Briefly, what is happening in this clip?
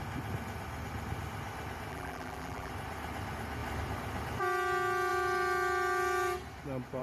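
Rail track-maintenance machine running as it rolls along the track with a steady rumble.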